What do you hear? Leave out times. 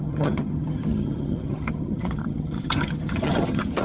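Steady low rumble with a scatter of sharp clicks and knocks.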